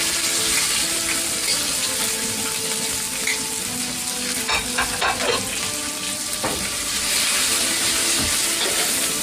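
Broccoli frying in hot oil in a steel wok, a steady sizzle, with a few sharp metal clinks of tongs and pan against the wok, several close together about four and a half to five and a half seconds in.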